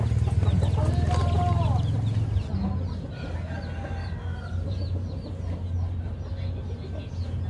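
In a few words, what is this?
rooster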